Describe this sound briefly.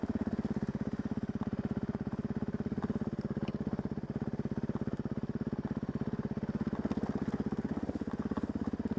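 Husqvarna dirt bike engine running steadily at a low, fairly even speed on a grassy, muddy trail.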